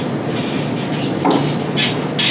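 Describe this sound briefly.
Classroom room tone: a steady low hum with scattered small knocks, clicks and rustles from the room.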